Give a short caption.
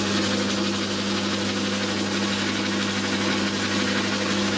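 Small homemade watchmaker's lathe on a test run, its electric motor driving the belt and the screw-cutting change gears.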